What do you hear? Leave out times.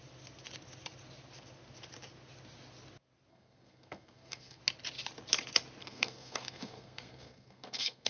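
Paper rustling and crinkling as a small paper envelope is folded and creased by hand and a small card is slid into it, with small taps and clicks.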